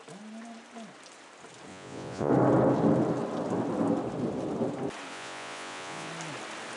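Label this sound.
thunderstorm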